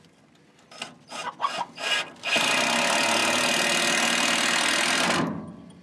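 Cordless drill driving a long screw into a pine 2x4. It gives a few short bursts, then runs steadily for about three seconds and stops abruptly.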